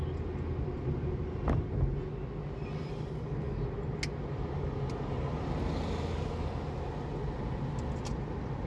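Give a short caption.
Car being driven, heard from inside the cabin: a steady rumble of road and engine noise.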